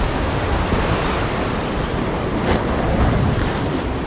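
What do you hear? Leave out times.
Sea waves washing and breaking, with wind buffeting the microphone.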